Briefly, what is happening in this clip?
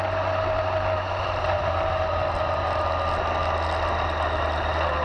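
Motorcycle engine running steadily at road speed, its pitch drifting gently up and down with the throttle.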